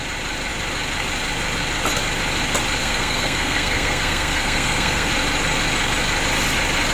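A machine or motor runs steadily with an engine-like hum, unchanging throughout. Two light clicks come about two and three seconds in.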